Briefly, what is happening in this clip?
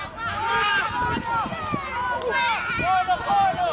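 Several voices shouting and calling out at once, footballers on the pitch and spectators, in overlapping calls with no clear words.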